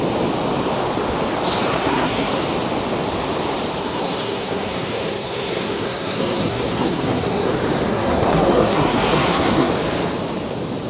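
Sea surf washing on the shore in a steady rush, with one wave swelling louder about eight and a half seconds in and then falling away.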